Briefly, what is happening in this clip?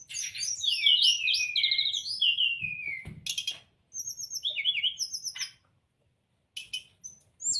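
Brown-chested jungle flycatcher singing in bursts of quick, high chirps, trills and down-slurred whistles.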